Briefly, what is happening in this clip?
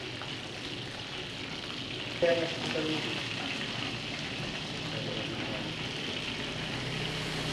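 Chicken wings and minced garlic sizzling steadily in hot oil in a frying pan.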